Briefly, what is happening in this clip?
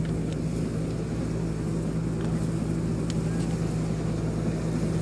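An engine running steadily at an even pitch: a constant low drone.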